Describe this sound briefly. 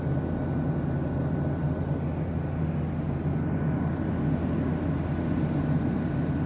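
Steady cabin drone of a jet airliner in cruise, heard inside the cabin beside the wing-mounted turbofan engine: a loud low rumble with a thin steady whine above it.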